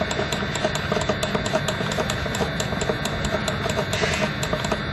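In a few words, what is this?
computer clicks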